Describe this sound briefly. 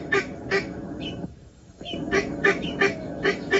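Guineafowl cackling.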